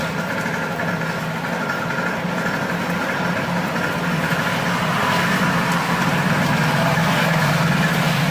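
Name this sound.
engine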